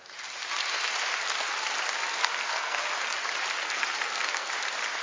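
Opera-house audience applauding at the end of an act, the clapping swelling up over the first second and then holding steady and dense.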